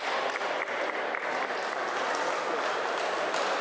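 Audience applauding steadily as the winner of the bout is declared.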